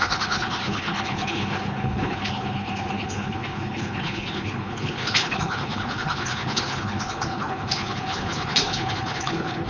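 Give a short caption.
Teeth being brushed with a toothbrush.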